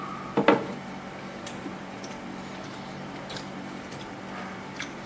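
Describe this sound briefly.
Kitchen knife cutting through a baked pastry crust and knocking on a plastic cutting board: a few short knocks and scrapes.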